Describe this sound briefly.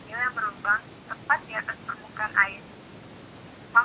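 A voice speaking in short phrases with brief pauses, thin and tinny with no low end, like speech heard over a telephone line.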